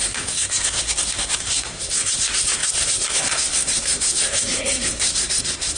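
Small brush scrubbing a TV motherboard (circuit board) to clean off carbon deposits: quick, scratchy bristle strokes, about five a second.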